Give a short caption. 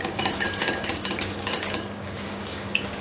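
Wire whisk beating raw eggs in a glass bowl, its wires clicking rapidly against the glass.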